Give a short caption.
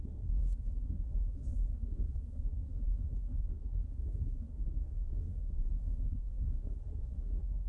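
Steady low rumble of a car being driven, heard from inside the cabin: engine and road noise while moving.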